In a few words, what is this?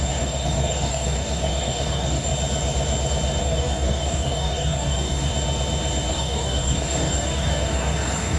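diesel locomotive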